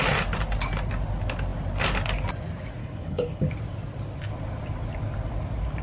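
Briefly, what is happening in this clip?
Kitchen juice-making sounds.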